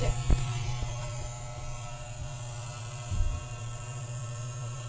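Corded electric dog grooming clippers running with a steady buzz as they are worked over a dog's curly, matted coat, seemingly without cutting much. A few short knocks near the start and a soft thump a little past halfway.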